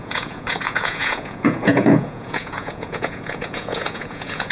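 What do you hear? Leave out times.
Foil hockey-card pack wrapper crinkling as it is torn open, and the cards rustling and clicking as they are handled, in irregular bursts.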